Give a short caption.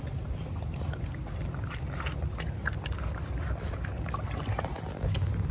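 Several puppies crunching dry kibble from stainless steel bowls: irregular short crunches and clicks of food against the metal, over a steady low rumble.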